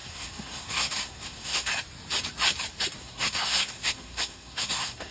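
Sprinkler jet spraying in repeated rasping bursts of hiss, a few a second, as the water beats against the dogs and the gravel.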